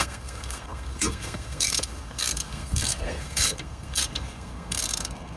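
Socket ratchet clicking as it loosens a brake caliper bolt. A sharp click comes about a second in, then a run of short ratcheting strokes, roughly two a second.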